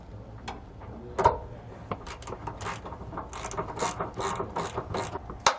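Socket ratchet clicking as it runs a bolt up into a frame weld nut, a quick run of clicks about four a second, with a louder knock about one and a half seconds in and a sharp loud click near the end.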